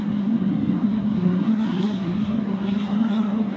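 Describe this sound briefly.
GT race car engines passing at speed.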